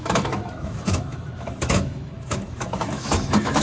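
White plastic tray being handled and slid out of a compartment at the base of an arcade cabinet, giving irregular plastic knocks and rattles, the loudest about three and a half seconds in.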